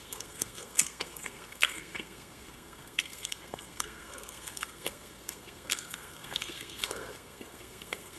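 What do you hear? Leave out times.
A person chewing and biting through a meal of pizza and chicken wings, a steady run of short mouth clicks and bites.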